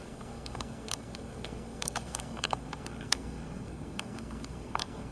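Chihuahua puppies scuffling on a couch: scattered small clicks and scratches, thickest about halfway through, over a steady low hum.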